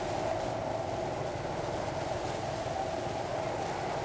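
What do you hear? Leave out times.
Motorcycle-drawn tuk-tuk riding along, heard from its passenger carriage: the motorbike engine running steadily under road and wind noise.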